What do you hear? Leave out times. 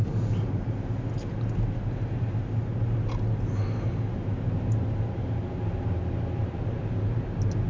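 Car driving along a highway: steady engine and tyre rumble from inside the moving car.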